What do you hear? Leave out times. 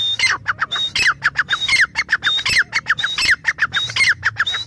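Grey francolin (teetar) calling loudly: a few spaced shrill notes.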